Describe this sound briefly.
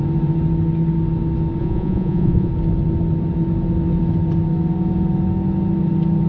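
Steady cabin noise inside an Airbus A320 airliner on the ground: a rushing hiss with several steady humming tones from the aircraft's systems.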